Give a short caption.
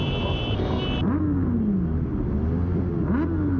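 Many motorcycle engines idling together, with riders blipping their throttles so the revs rise and fall over one another.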